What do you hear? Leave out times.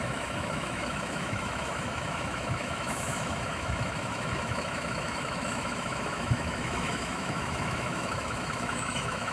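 Diesel engines of a hydraulic excavator and a tipper truck running steadily during loading.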